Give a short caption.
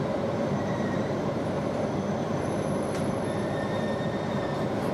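Joban Line electric train heard from inside the carriage, running with a steady rumble of wheels and motors.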